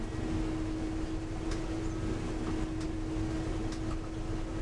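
Bizon combine harvester running steadily under load while cutting oats, heard from inside its cab: an even engine and machinery rumble with a constant drone tone and a few faint ticks.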